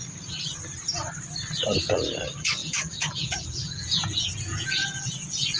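Small birds chirping over and over with short high notes, and a few louder sharp notes around the middle. Faint voices are heard about two seconds in.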